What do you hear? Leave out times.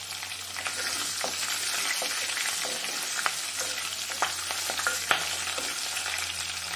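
Cumin seeds and bay leaves sizzling in hot mustard oil in a clay pot.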